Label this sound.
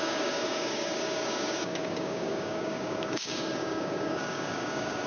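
plasma cutter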